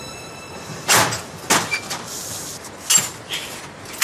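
Glass entrance door being pushed open and swinging shut: three sharp clacks within about two seconds over faint background hiss.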